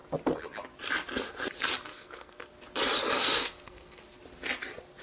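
Close-miked eating sounds: wet chewing and mouth smacks on kimchi-wrapped spicy stir-fried noodles. A loud rushing burst of under a second comes about three seconds in.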